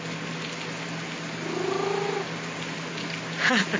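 A recording of a cat purring plays through a laptop speaker, with short pitched cat sounds in it. About three seconds in comes a louder call that falls steeply in pitch.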